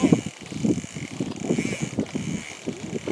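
Fly reel's click-and-pawl drag buzzing in rapid clicks as a hooked salmon pulls line off the reel.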